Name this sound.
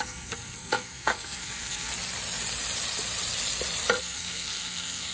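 frying food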